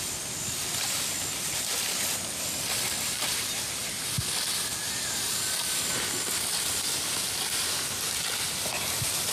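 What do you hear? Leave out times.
Ripe rice stalks being cut by hand and rustling, close by.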